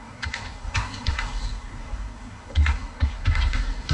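Computer keyboard typing: irregular runs of key clicks starting about half a second in, coming faster and closer together in the last second or so.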